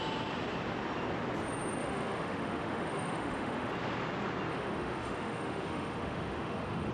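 Steady city background noise, an even rumble of traffic and distant rail with no single event standing out.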